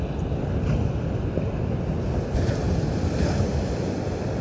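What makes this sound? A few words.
wind and surf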